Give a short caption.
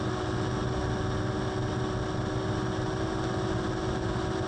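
Blade 350QX quadcopter's brushless motors and propellers, heard through the drone's own onboard camera, humming steadily at a constant pitch as it hovers at altitude.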